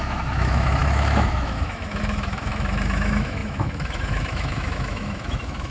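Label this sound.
tractor engine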